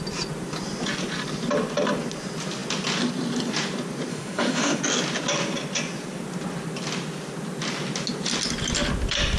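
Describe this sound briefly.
Replacement alternator being set on its mount and its bolts started by hand in a pickup's engine bay: scattered small metal clicks, taps and rubbing.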